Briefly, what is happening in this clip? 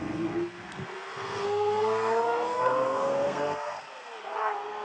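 High-performance sports car engines accelerating hard in a run of short clips joined by abrupt cuts, about five cars in turn, each a climbing engine pitch broken by gear changes. The first is a Ferrari 599 GTO's V12 pulling away.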